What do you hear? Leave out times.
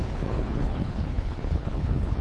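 Wind buffeting the microphone in a steady low rumble.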